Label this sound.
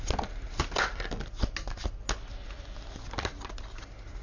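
playing cards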